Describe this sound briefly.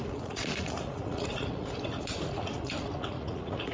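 A person chewing crunchy food close to the microphone, with scattered crunches.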